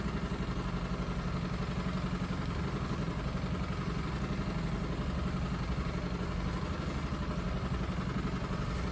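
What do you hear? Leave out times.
Outrigger fishing boat's engine running steadily at an even, unchanging speed.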